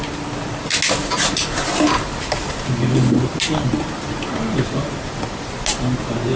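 Scattered faint sharp clicks and light knocks: a quick cluster about half a second in, then single ticks roughly every two seconds.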